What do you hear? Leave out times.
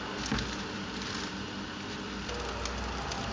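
Kitchen work.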